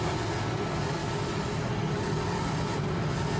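Keditec 9060 UV flatbed printer running mid-print: a steady mechanical hum from the machine.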